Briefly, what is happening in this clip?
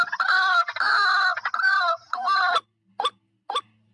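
Recorded calls of a female white-breasted waterhen (ruak-ruak), used as a bird-trapping lure.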